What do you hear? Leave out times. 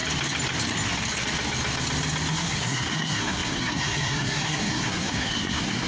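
Heavy diesel engines of a Komatsu D85E-SS crawler bulldozer and a dump truck running at work, the engine note rising and falling with load.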